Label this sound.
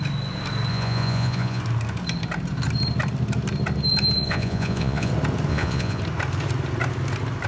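coil winder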